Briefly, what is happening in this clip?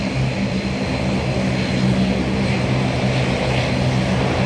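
Airbus A380's four jet engines running at taxi power as the airliner turns onto the runway: a steady high whine over a low rumble.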